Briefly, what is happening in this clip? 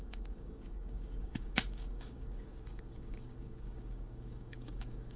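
Side cutters snipping component leads on a circuit board: several sharp, separate clicks spread through, over a steady low hum.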